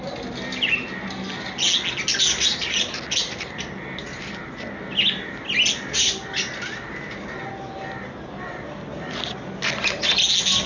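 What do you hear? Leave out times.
Budgerigars chirping and chattering in short bursts of sharp, high chirps.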